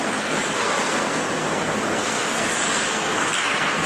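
Steady, dense noise of an indoor ice hockey arena during play, with the crowd and the action on the ice blended into one even rush and no single event standing out.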